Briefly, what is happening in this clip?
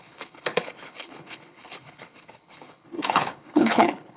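Paper cash envelopes and binder pages being handled.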